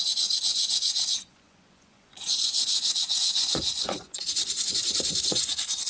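Small wire brush scrubbing a brass blowtorch part with rapid back-and-forth strokes, loosening carbon deposits softened by carbon remover. There are three bouts of brushing with short pauses between them.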